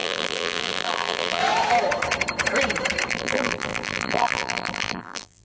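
Rapid typing on a computer keyboard, a quick run of key clicks over a background of indistinct voices. The whole soundtrack cuts off abruptly to near silence about half a second before the end.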